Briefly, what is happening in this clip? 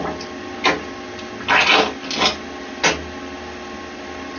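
A handful of short rubbing and knocking noises.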